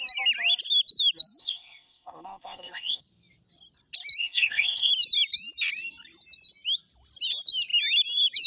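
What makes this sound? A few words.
magpie-robin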